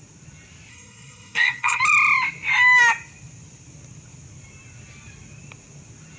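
Male Sumatran red junglefowl crowing once, a short broken crow of a few notes about a second in, lasting under two seconds. A faint steady high hiss runs underneath.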